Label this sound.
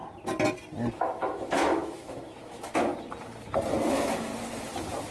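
chicken cage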